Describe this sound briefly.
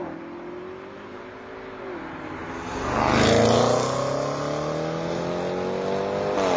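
Performance cars accelerating hard one after another, engines revving up through the gears with the pitch dropping at each shift and climbing again.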